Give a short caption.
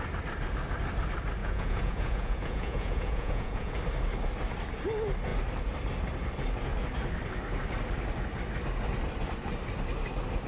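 Container-laden flat wagons of a long freight train rolling past on the track, a steady rumble of wheels on rail.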